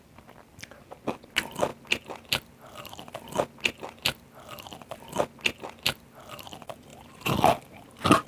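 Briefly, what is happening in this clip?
Crisp, flour-and-starch-coated fried chicken being bitten and chewed. Scattered crunches of the fried coating are heard.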